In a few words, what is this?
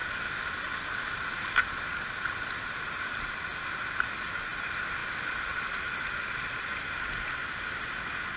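stream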